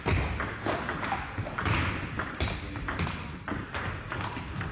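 Table tennis rally: the ball clicks sharply off the bats and the table in a quick, irregular run of hits, echoing in a gym hall.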